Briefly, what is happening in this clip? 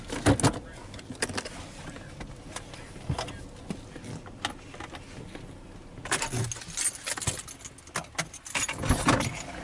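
Car cabin noise while driving.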